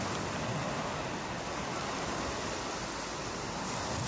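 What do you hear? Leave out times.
Ocean surf washing in.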